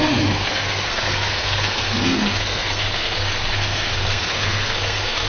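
Mushrooms, sausage and green bell pepper frying in a pan, a steady sizzle, with a low hum underneath that pulses about twice a second.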